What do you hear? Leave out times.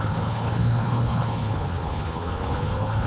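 Small two-stroke brush cutter engine running while cutting grass.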